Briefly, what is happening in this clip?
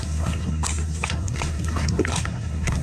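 A small boat's engine running with a steady low hum.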